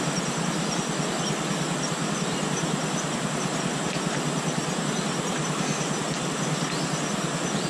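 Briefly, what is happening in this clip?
Steady outdoor background noise with a continuous high-pitched, faintly pulsing trill, and a few faint ticks or taps scattered through it.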